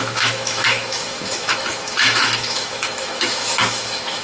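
Scattered sharp plastic clicks and knocks, about six of them, the loudest a little over one and a half seconds in, as a floppy drive is pressed and seated into an Amiga 1200's plastic case by hand.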